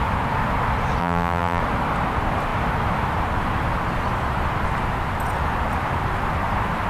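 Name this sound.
ambient noise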